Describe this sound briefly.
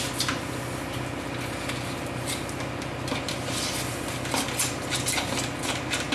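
Steady low appliance hum with scattered light clicks and taps of kitchen items being handled.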